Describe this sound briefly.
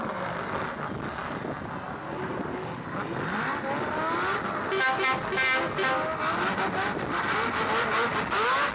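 Drift car's engine revving hard, its pitch sweeping up and down again and again as the car slides sideways through the corner with its tyres smoking.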